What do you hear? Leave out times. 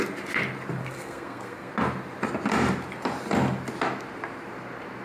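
Knocks and clinks of a steel mixer-grinder jar and its lid being handled and set on the base.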